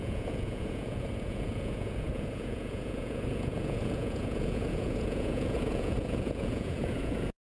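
Motorcycle engine running steadily while riding, heard from a camera mounted on the bike, with a heavy low rumble. The sound starts and stops abruptly.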